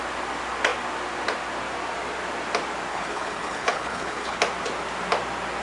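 Cats' claws clicking and tapping on a hardwood floor during a play fight: about eight sharp, irregularly spaced clicks over a steady background hiss.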